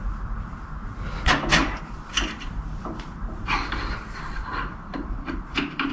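Steel parts clinking and knocking as a lever arm is handled and fitted onto a steel shaft by hand: a string of sharp clicks with a short scraping stretch about four seconds in, over a low steady hum.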